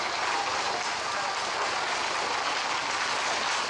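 Dense, steady clatter of many horses' hooves on the street mixed with crowd noise.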